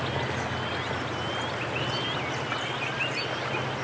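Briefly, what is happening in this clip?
Steady rushing of a shallow river, with a low steady hum beneath it and scattered short bird chirps throughout.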